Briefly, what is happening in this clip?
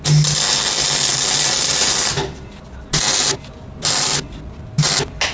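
Stick (arc) welder crackling and hissing as the rod strikes and burns against steel.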